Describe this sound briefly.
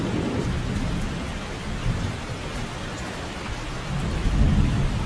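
Heavy rain falling steadily in a thunderstorm, with low rolls of thunder that swell and fade several times.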